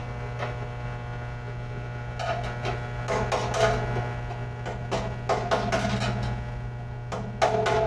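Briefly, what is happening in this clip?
Steady mains hum from the electrical-room equipment.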